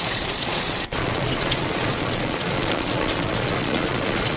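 Chicken drumsticks shallow-frying in hot oil in a frying pan: a steady crackling sizzle, with a brief drop about a second in.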